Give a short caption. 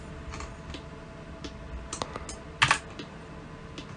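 Computer keyboard keys being pressed: a handful of scattered, separate key clicks.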